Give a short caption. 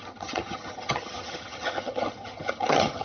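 An Amazon package being opened and handled: scattered crinkling, clicks and rustles.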